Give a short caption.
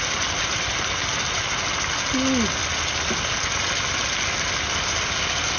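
Steady sizzling hiss of beef, vegetables and broth cooking in a large wok.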